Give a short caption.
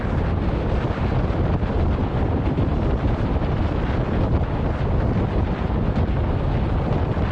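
Wind rushing steadily over a microphone held out of the window of the Benapole Express passenger train running at high speed, over the low rumble of the coaches on the track.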